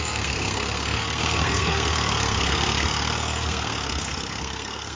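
New Holland 3630 tractor's three-cylinder diesel engine running steadily under load as it drags a land leveller through loose soil, fading off near the end.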